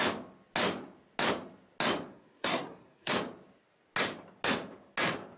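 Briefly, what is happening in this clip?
Hammer striking a home-made hardened steel taper pin punch to drive a taper pin out of an AR-15 upper.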